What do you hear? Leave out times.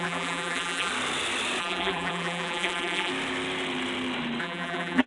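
Monster truck engine running hard as the truck drives across a dirt arena, loud, its pitch stepping up and holding as it accelerates.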